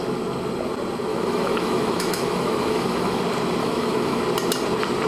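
Egg-and-potato curry simmering in an aluminium kadai over the stove, a steady bubbling hiss. A metal ladle clicks lightly against the pan a couple of times, about two and nearly four and a half seconds in.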